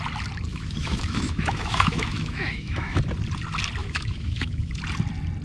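Water splashing and sloshing at the side of an inflatable boat as a hooked conger eel is drawn into a landing net, over a steady low rumble.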